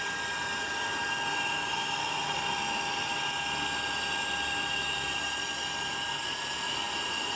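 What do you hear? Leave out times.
Steady, high-pitched turbine whine from a large military jet transport aircraft on the ground.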